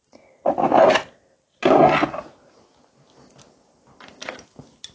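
Two short rubbing, scraping sounds about a second apart, followed by a few faint light ticks.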